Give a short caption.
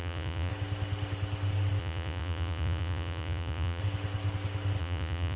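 Steady low electrical hum with a few faint steady tones above it: the background noise of an air traffic control radio recording between transmissions.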